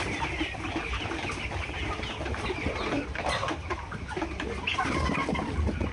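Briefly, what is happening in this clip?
A large flock of chickens clucking and chattering, many short calls overlapping continuously.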